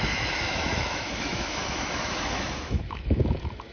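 Propane camp-stove burner hissing steadily under a pot of water that is heating up. The hiss stops about three seconds in, and a few low knocks follow as the pot is handled.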